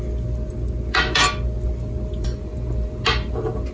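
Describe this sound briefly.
Metal spoon clinking against a stainless steel pot, five short sharp clinks, while foam is skimmed off pork ribs boiling in water.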